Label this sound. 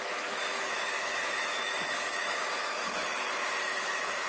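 hand mixer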